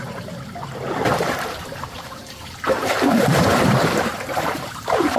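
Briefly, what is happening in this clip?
Water running and trickling.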